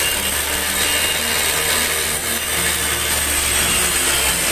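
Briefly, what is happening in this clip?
Circular saw mounted under a homemade table-saw top, its motor running steadily as thin wood strips are ripped along the fence through the blade.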